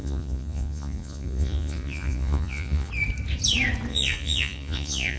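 A small bird calling: a few short high notes, then a quick run of four or so notes sliding down in pitch near the end. Underneath, a faint low rumble, with cats chewing and lapping from a shared food bowl.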